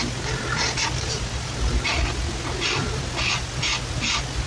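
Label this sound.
marker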